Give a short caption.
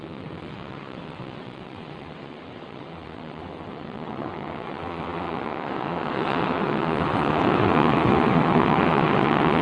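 Ocean surf breaking on a sandy beach.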